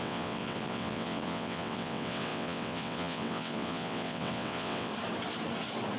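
Paintbrush strokes brushing anti-rust paint onto rust-scraped metal: faint, quick scratchy strokes several times a second, one a little louder about halfway through.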